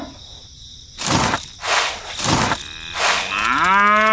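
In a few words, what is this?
cow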